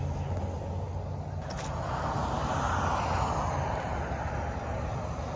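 A vehicle passing on a nearby road: its noise swells about one and a half seconds in and fades away over the next few seconds, over a steady low traffic hum.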